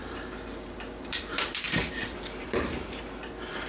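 A handful of short, sharp clicks and knocks, about five spread over a second and a half in the middle, as the wooden bagel board with its tacked burlap is handled on a bamboo cutting board.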